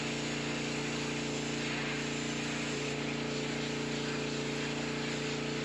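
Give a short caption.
Bilt Hard 3500 PSI gas pressure washer, its 224cc engine running at a steady speed while the high-pressure water jet hisses against the parlor surfaces.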